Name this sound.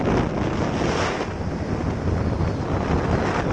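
wind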